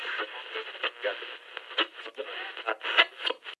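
A voice thinned to a narrow band, like an old radio or telephone, with some crackle. It cuts off abruptly just before the end.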